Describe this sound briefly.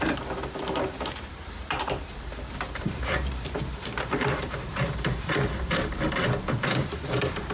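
Irregular light clicks, taps and scrapes of a hand screwdriver working out the stand-bracket screws on the back of a Dell OptiPlex 3011 all-in-one PC.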